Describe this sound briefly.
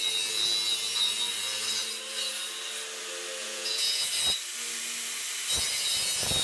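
Angle grinder cutting into a square steel tube: a harsh, high-pitched grinding, with the motor's pitch sagging under load and climbing back again several times.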